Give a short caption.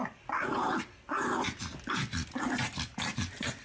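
Dogs growling and yelping.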